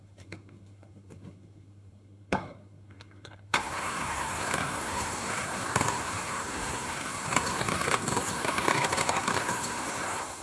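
Electric hand mixer running, its beaters whirring through cake batter in a stainless steel bowl; it starts about four seconds in and stops just before the end. Before it, a few faint ticks and one sharp knock.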